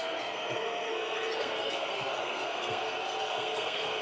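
A basketball being dribbled on a hardwood court, a few faint thuds, under the steady din of an arena crowd.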